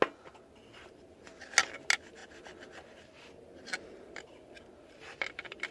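Flat-blade screwdriver scraping the water-pump mounting face of the engine block clean, a faint metal-on-metal scrape broken by a few sharp clicks as the blade catches and taps the block.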